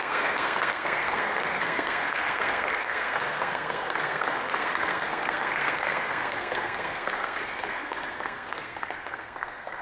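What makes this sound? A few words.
applause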